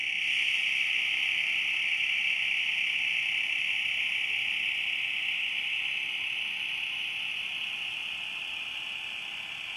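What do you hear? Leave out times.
Sound decoder in an HO-scale Great Northern W-1 electric locomotive model playing its electric-locomotive running sound through a small onboard speaker: a steady, high-pitched buzzing hum.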